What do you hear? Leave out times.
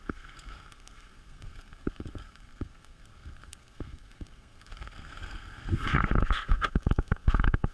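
Muffled rumbling and knocking on a GoPro's microphone as the camera is handled and moved.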